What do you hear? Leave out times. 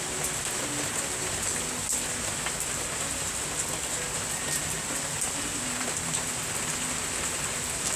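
Steady rain falling, with scattered sharp ticks of drops landing close by.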